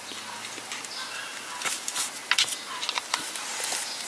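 Small clicks and taps of handling a plastic grease tube and a car's blower fan motor, with one sharp click about two and a half seconds in and a few lighter ones just after.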